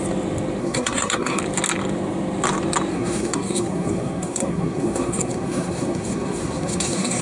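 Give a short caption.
Small plastic LEGO bricks clicking and clattering as they are picked through and handled, in scattered bursts of sharp clicks, over a steady low hum.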